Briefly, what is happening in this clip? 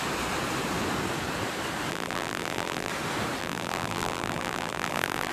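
Sea surf: a steady rush of waves that slowly swells and eases.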